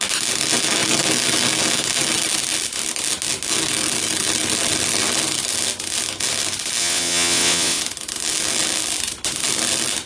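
Welding arc crackling and hissing on a cracked exhaust, switched on abruptly under half a second in, held steadily for about ten seconds with brief flickers, then cut off sharply.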